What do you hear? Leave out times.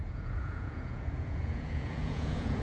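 Outdoor street ambience: a steady low rumble of road traffic.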